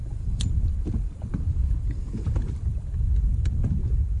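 Wind buffeting the microphone in a loud, uneven low rumble, with a few faint light clicks over it.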